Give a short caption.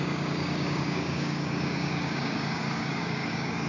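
Engine-driven hot-water pressure washer of a boat decontamination unit running steadily while its wand sprays high-pressure hot water onto a boat hull and trailer to kill and strip off zebra mussels.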